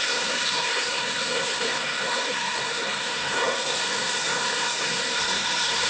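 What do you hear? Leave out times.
Mini quadcopter's small motors and propellers whining steadily in flight, a set of steady tones over a high hiss.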